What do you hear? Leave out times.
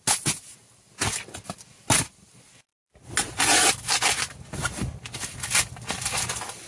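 Plastic food packaging being torn open and crinkled by hand.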